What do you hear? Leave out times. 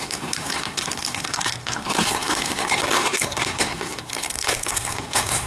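Paper crinkling and rustling as it is folded and shaped by hand, with many short, irregular crackles.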